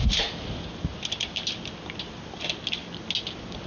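Light handling noises of tomato slices being set between zucchini slices on a foil-lined sheet pan: a soft thump near the start, then a scatter of small, sharp clicks.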